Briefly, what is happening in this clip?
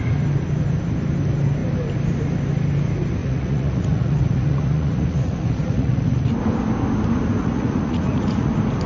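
Insects droning steadily on one high pitch.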